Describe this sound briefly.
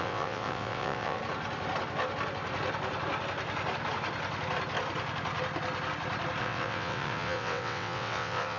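Diesel engine running steadily with a fast, even knocking beat, driving a mustard oil expeller as it presses mustard seed.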